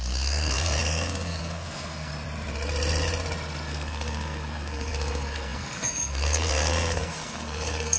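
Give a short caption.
CAT D6R XL crawler bulldozer's diesel engine working under load, its note rising and falling over and over as the machine pushes into brush and small trees.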